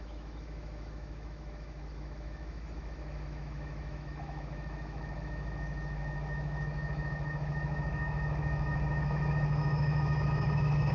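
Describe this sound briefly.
A Class 70 diesel-electric freight locomotive (GE PowerHaul V16 engine) approaching.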